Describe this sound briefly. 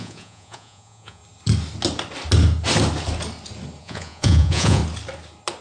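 Carpet knee kicker and hand tools working carpet into the edge at a doorway threshold.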